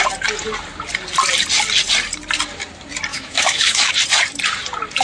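Hands rubbing soaked split black gram (urad dal) in a metal bowl of water, splashing in irregular bursts as handfuls are lifted and dropped back. The dal is being washed to rub off its black husks.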